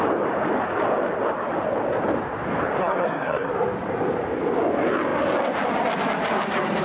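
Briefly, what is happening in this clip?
A MiG-29 Fulcrum fighter's twin RD-33 turbofan engines during a display pass.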